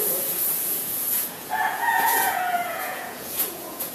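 A faint, distant bird call, likely a rooster's crow: one drawn-out call of about a second, starting a little under two seconds in and falling slightly at the end.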